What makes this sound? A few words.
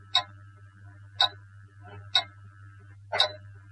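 clock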